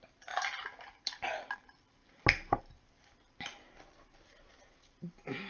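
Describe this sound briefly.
Soft close-up mouth sounds after a drink: breaths and swallows in a few short bursts.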